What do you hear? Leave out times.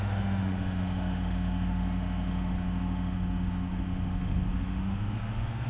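Kolb Kolbra ultralight's engine and pusher propeller running on the ground.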